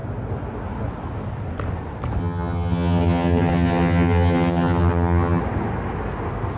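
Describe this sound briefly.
Street traffic noise with one car passing close.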